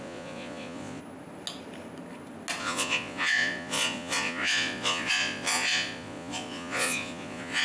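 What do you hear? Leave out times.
Dishes clattering.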